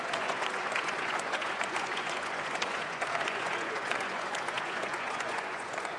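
Applause from members of parliament: many hands clapping steadily, easing off slightly toward the end.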